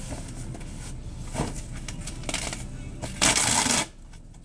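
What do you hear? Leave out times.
A cardboard case of liquor bottles being handled, rustling and scraping.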